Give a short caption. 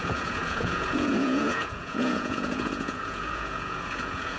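KTM 300 XC two-stroke single-cylinder dirt bike engine under way on a trail, the throttle opening and closing over and over so the engine note rises and falls.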